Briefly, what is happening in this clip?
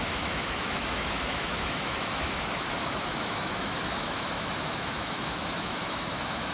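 Miners Falls rushing steadily as the water pours down the rock face into the gorge.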